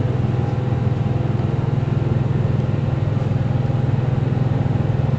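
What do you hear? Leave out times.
Motorhome air conditioning running: a steady low hum with a constant rush of air.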